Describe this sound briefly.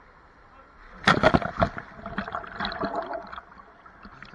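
A person jumping from a rock ledge into a pool.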